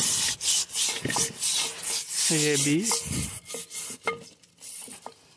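Scrubbing brush rasping against the inside of a terracotta water bowl in quick repeated strokes, scouring off a coat of green algae. The strokes stop about four and a half seconds in.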